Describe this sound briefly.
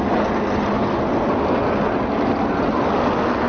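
NASCAR Modified race cars' V8 engines running at racing speed. A steady, loud drone from the pack, with engine notes rising and falling as cars go by.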